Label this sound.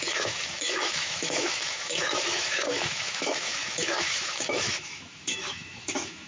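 frying food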